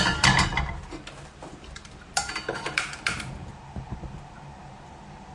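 Metal frying pan and kitchenware clattering and knocking as they are handled and set on the stove: a cluster of sharp clanks in the first second and another about two and a half to three and a half seconds in, then quieter.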